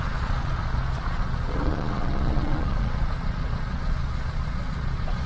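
Off-road 4x4 vehicle's engine idling steadily with a low rumble.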